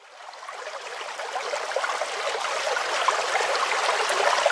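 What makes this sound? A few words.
river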